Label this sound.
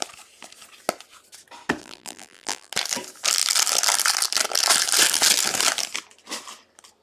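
card pack wrapper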